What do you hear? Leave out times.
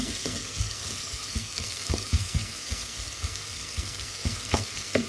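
Bacon and chopped onion sizzling in a frying pan, with a utensil clicking and scraping against the pan as they are stirred.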